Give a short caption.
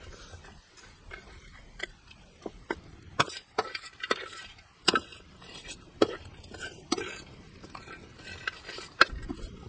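A metal spatula scraping and clanking in a steel wok as meat is stir-fried over a wood fire.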